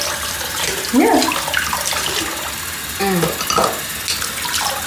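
Bathroom sink tap running, a steady rush of water into the basin. Two short vocal sounds break in, one about a second in and one just past three seconds, and a sharp click comes past four seconds.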